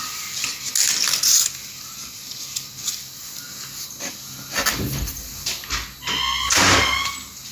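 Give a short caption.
Scattered knocks and clinks of kitchen dishes and utensils being handled.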